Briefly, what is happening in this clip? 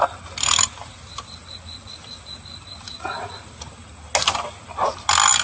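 Short clicks, knocks and rattles of hard plastic and metal as gloved hands work at the last ignition coil and its wiring connector on a 2012 Scion xD's engine.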